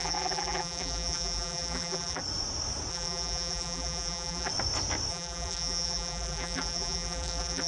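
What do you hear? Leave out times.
Insects chirring: a steady, high-pitched pulsing trill over a low background rumble.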